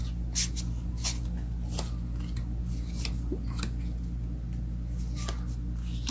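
Trading cards being handled and flipped through by hand: scattered soft flicks and slides of card on card, roughly one a second, over a steady low hum.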